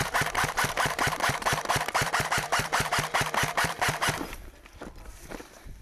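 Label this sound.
airsoft gun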